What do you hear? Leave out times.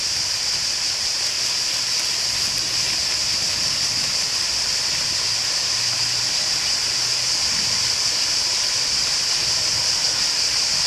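Running water from a stream or small waterfall: a steady rushing with a strong high hiss.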